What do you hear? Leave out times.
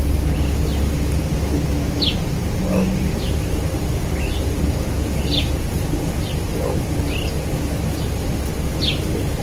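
Pāteke (brown teal) ducklings peeping.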